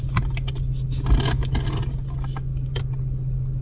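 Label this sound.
phone ringback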